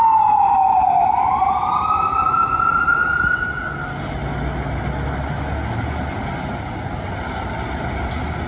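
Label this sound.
fire engine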